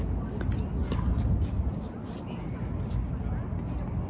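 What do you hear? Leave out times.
Pickleball paddles striking a plastic pickleball.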